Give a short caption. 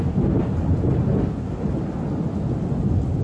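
Thunder: two long rolling peals.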